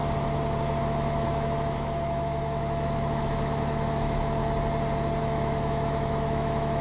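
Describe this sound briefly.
Diesel engine of a truck-mounted concrete pump running steadily, with a constant whine over the engine's hum.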